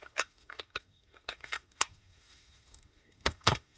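Plastic ink pad cases being handled on a craft table: scattered light clicks and taps, with two sharper clicks about three and a half seconds in.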